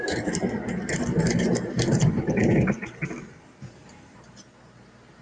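Scratchy rustling with scattered clicks for about three seconds, then near silence.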